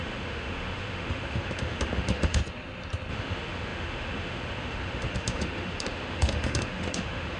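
Typing on a computer keyboard: light keystrokes coming in short, irregular runs.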